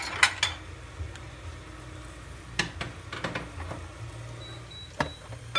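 Alton electric sandwich maker being handled: clatter and clicks as the lid is opened and a ham slice is laid on the plate, then the lid is shut. A couple of short high squeaks come near the end, over a steady low hum.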